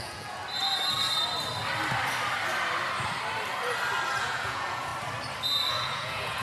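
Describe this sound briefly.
Sound of a volleyball match in a large echoing gym: voices of players and spectators, irregular ball hits and thuds on the court, and a few short high-pitched tones.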